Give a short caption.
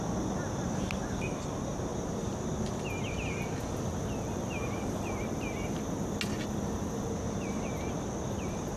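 Pond-side outdoor ambience: a steady high insect drone.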